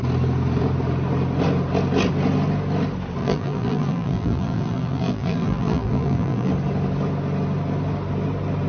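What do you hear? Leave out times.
Tractor diesel engine running steadily.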